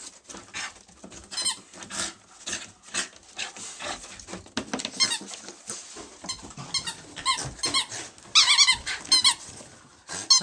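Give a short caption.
Jack Russell terrier biting and chewing a rubber squeaky mouse toy, making it squeak over and over in short, high-pitched squeaks.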